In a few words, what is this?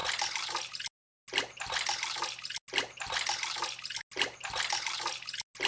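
water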